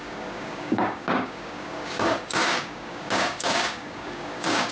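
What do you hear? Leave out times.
Pink rubber mallet knocking on a clamped-up wooden cabinet door frame during glue-up, seating its joints flush. About sixteen sharp knocks, mostly in quick pairs or threes, with short pauses between groups.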